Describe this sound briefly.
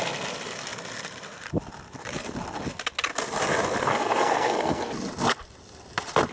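Skateboard wheels rolling over concrete and asphalt, broken by sharp clacks of the board popping and landing tricks.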